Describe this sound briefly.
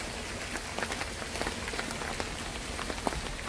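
Steady rain falling on forest leaves, an even patter with many sharp individual drop ticks, over a low rumble.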